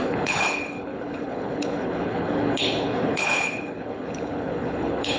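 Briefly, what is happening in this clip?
Hammer striking a hand punch into a hot mild-steel tab on an anvil: sharp metallic blows with a short ring, mostly in pairs.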